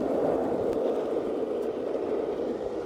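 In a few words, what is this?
skateboard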